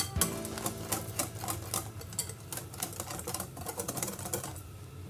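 Wire whisk beating pancake batter in a glass bowl: rapid, irregular clicks of the wires knocking against the glass, stopping near the end.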